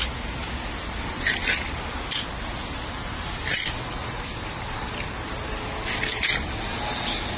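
Leaves and twigs rustling in several short swishes as a dry palm inflorescence is swung up into a white sapote tree's branches to knock down fruit, over a steady background rumble.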